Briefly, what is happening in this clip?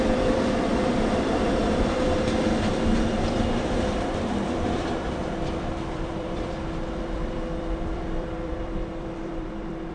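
Railway train running past with a steady hum over the rolling noise.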